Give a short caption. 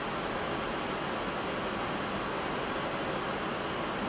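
Steady, even rushing hiss of background air noise on the flight deck of an Airbus A340-300 on final approach.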